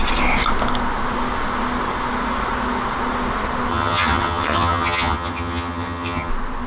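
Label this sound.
hand tools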